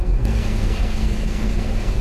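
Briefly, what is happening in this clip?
Dodge Power Wagon pickup truck driving slowly down a snowy, rocky trail: a steady low engine rumble with tyre and road noise, picked up outside the cab at the side mirror.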